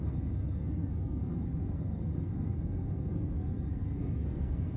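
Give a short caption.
Airbus A319-111 cabin noise during the climb after takeoff: its CFM56 engines and the rushing airflow make a steady low rumble, heard from inside the cabin over the wing.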